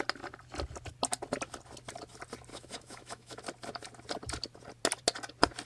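Screwdriver turning a tight screw out of a kitchen scale's metal base and load-cell beam: irregular small clicks and scrapes of metal on metal, with the parts being handled.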